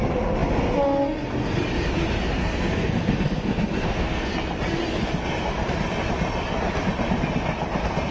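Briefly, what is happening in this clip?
WAP7 electric locomotive and its red passenger coaches passing at speed, a loud steady rumble of wheels on rail with clickety-clack over the rail joints.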